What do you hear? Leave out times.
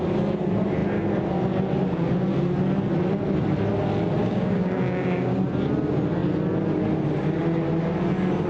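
Several winged oval-racing stock cars racing together, many engines running at once with their pitches rising and falling as they accelerate and lift off around the bends.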